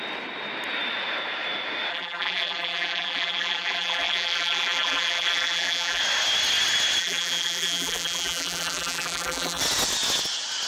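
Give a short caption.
Four-engine Boeing 707 jet engines running at high power on the takeoff roll and fading.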